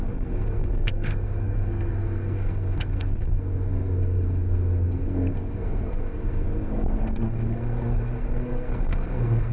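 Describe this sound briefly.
Honda Civic's four-cylinder engine through a straight-through exhaust with the rear silencer removed, heard from inside the cabin. It revs up through the gears.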